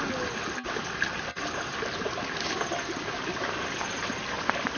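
Tall grass and brush rustling as people push through it and reach into it, a steady hissing rustle with a few small snaps and faint high chirps.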